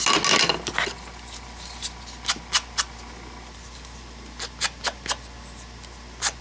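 Small piece of paper being handled and cut by hand: a rustle of paper about half a second in, then scattered short, sharp snips and clicks.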